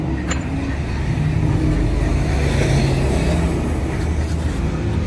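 Steady low rumble of an unseen running engine, with a single sharp click about half a second in.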